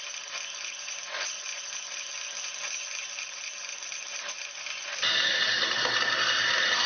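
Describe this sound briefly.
Homemade metal-cutting bandsaw, converted from a Craftsman wood bandsaw, cutting 3/16-inch steel plate: a steady, dense high-pitched hiss of the blade in the steel with a few short clicks.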